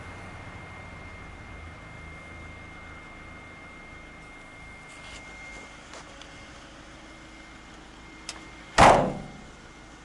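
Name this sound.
van door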